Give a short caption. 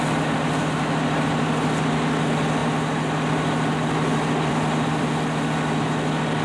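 Fire apparatus diesel engine running steadily.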